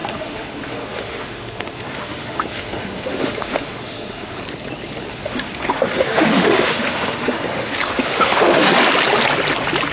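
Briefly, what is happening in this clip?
Double-bladed paddle strokes from an inflatable packraft in floodwater.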